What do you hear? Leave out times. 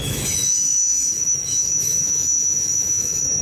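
CSX mixed freight train's rail cars rolling past, their wheels squealing in several steady high tones over a continuous low rumble.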